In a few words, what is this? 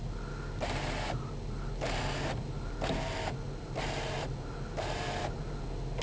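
sunroof motor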